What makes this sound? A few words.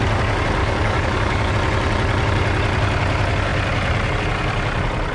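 truck engine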